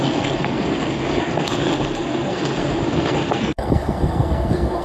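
Wind on the microphone and tyre hiss from a bicycle rolling along a wet lane, with a few small clicks. About three and a half seconds in, the sound cuts abruptly to heavier, rumbling wind buffeting.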